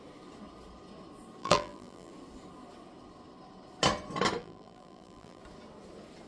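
Glass casserole dishes and lids clinking as they are handled: one sharp clink a little under two seconds in, then two or three more together about four seconds in.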